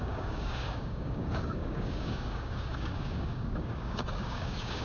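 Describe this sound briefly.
Heavy wind buffeting the microphone of a small motorboat running fast through choppy sea.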